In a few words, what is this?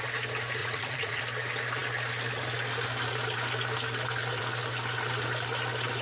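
water splashing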